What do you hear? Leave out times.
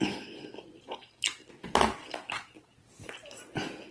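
A person chewing king crab meat with mouth smacking.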